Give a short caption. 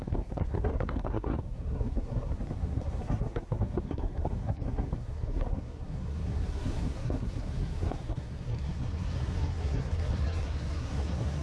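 Motorboat under way: a steady low engine drone beneath heavy wind buffeting on the microphone.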